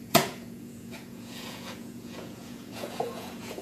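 A single sharp tap of a hand against a bookshelf board about a third of a second in, then a few faint handling sounds, over a faint steady hum.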